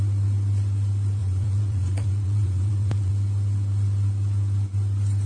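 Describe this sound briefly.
A loud, steady low hum throughout.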